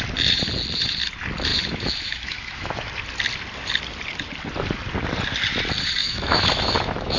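Spinning reel under heavy load from a large jack crevalle, buzzing in short bursts as it is cranked and gives line during the fight. Wind rumbles on the microphone throughout.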